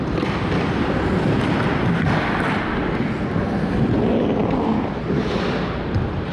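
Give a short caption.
Ice hockey in play: skates scraping the ice and a steady wash of rink noise.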